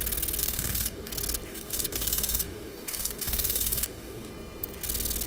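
A small wooden piece is rubbed by hand back and forth across a sheet of sandpaper, giving scratchy sanding strokes in bursts of about a second with short pauses between them.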